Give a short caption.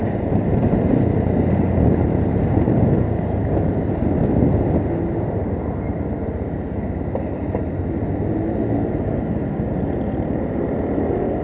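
AKT 250 Adventour motorcycle's single-cylinder engine running in traffic.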